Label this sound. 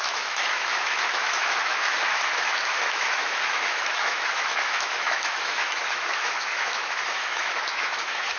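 applause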